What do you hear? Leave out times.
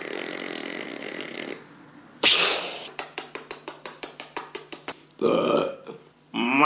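A man's comic mouth noises: a hissing rush.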